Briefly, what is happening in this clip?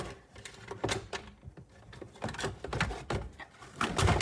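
Painting supplies being handled and set down on a tabletop: irregular knocks and clicks.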